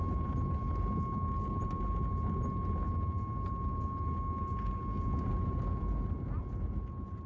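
The asphalt plant quarry's warning alarm sounds to announce an upcoming dynamite blast: one long steady tone at a single pitch that stops shortly before the end, over a heavy low rumble of wind.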